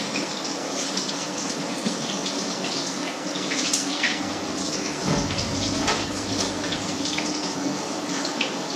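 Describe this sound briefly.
Food frying in hot oil in two frying pans: a steady sizzle dotted with frequent small crackles and pops, over a low steady hum.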